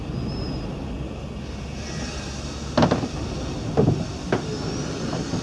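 A few dull knocks over a steady low rumble; the first, about two and a half seconds in, is the loudest.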